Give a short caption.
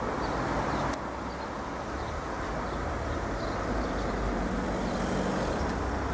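Steady road traffic noise: a continuous low rumble and hiss of cars on the street.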